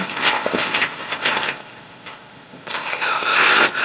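Loose wooden colored pencils clicking and rattling against each other as they are handled after their box came open. There is a pause of about a second in the middle, then the clicking starts again.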